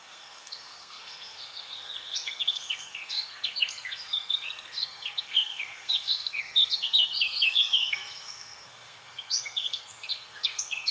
Suburban Forest Birds
The sound of birds singing in springtime in a suburban forest. It was recorded with the internal microphones of Sony PCM-D100 and then filtered to remove low-frequency rumble.
ambience, field-recording, birdsong, nature, spring, suburban, ambiance, birds, bird, forest